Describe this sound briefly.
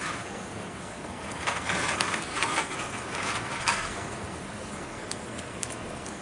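Irregular clicks, crunches and rustling from deer moving and feeding close by.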